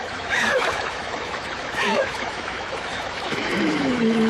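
Stream water running and trickling in a shallow rocky pool, with a couple of brief soft sloshes as a person climbs out of the water. A low falling tone sounds near the end.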